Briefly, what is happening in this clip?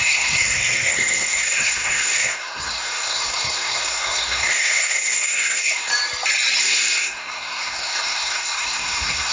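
Handheld angle grinder with a cut-off disc cutting through a 304 stainless steel rod.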